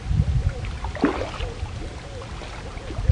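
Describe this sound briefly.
Small carp splashing and thrashing at the surface near the bank as it is reeled in, over low rumbling thumps.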